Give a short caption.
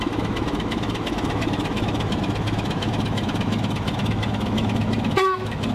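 British Rail Class 25 diesel locomotive's Sulzer six-cylinder engine running with a steady, pulsing low throb as the locomotive draws slowly past.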